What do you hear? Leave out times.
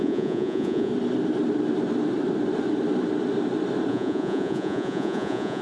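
Turboprop airliner's engine and propeller running steadily, a loud, even, deep roar heard from inside the cabin as the plane rolls along the runway after landing.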